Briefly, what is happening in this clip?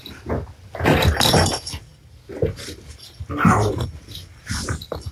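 Kittens scrabbling and tussling in a corrugated-cardboard scratcher bowl: irregular scratches, rustles and soft knocks.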